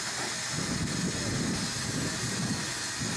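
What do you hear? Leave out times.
Steady loud hiss of steam escaping from a standing LMS Stanier Class 5 4-6-0 (Black Five) steam locomotive.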